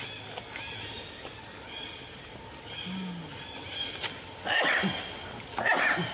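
Macaque calls: faint high chirps at first, then two loud, short shrill squeals about a second apart near the end.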